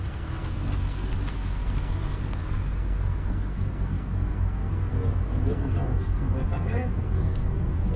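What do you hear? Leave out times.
JAC T50 SUV's 1.6-litre 16-valve four-cylinder engine and tyres as the car pulls away and drives, a steady low rumble.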